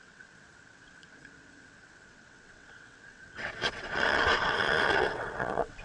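Loud rustling and rubbing noise close to the microphone, the camera being handled, starting about three and a half seconds in and lasting about two seconds. Before it there is only a faint steady high tone.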